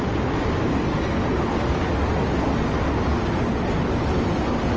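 Container wagons of a broad-gauge freight train rolling past close by: a steady rumble of wheels on rail.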